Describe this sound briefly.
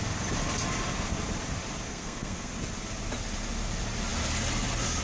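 Steady low rumble of background noise, with a few faint light clicks.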